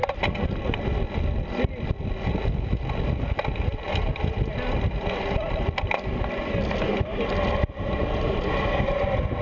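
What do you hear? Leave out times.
Fat-tyre mountain bike riding fast down a rough dirt trail, heard through a bike-mounted camera: a steady rolling rumble of tyres on dirt and rock, with frequent knocks and clatter from the bumps.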